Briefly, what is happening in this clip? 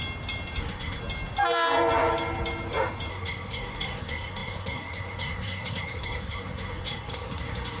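Diesel locomotive horn sounding five blasts as the train approaches. The last four (long, long, short, long) match the grade-crossing signal.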